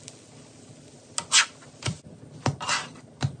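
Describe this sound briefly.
Slotted spatula scraping across a nonstick electric griddle as it slides under pancakes to flip them and lift them off: a string of about ten short, quick scrapes.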